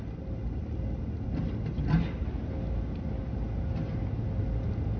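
Steady low background rumble with a few faint clicks and a brief rustle about two seconds in.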